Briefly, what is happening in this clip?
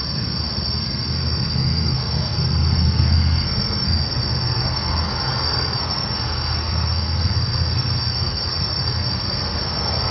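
A cricket chorus: a steady, unbroken high-pitched trill, with a low rumble underneath that swells and fades several times.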